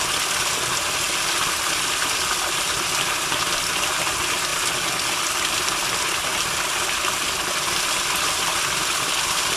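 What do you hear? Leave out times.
A shallow, rocky mountain stream with a small cascade, water rushing and splashing over stones in a steady hiss.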